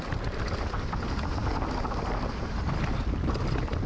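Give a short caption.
Wind buffeting the microphone of a camera on a mountain bike riding fast down a dirt singletrack, mixed with the tyres rolling over dirt and stones and the bike's small rattles and knocks.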